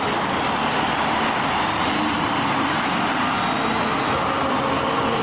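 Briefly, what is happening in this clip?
Large stadium crowd cheering steadily and loudly, the home crowd celebrating a kickoff-return touchdown.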